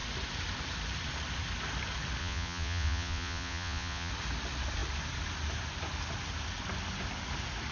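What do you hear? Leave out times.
Park fountain's water jets splashing into its basin: a steady hiss of falling water, with a low rumble underneath.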